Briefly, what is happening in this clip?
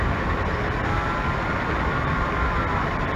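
Steady low rumble and noise aboard a small ride boat moving slowly across a pond.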